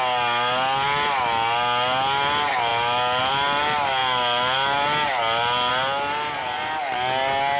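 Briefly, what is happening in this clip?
Stihl 070 two-stroke chainsaw running hard while ripping lengthwise along a palm log.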